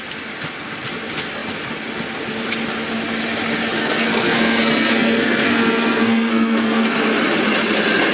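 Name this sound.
passenger train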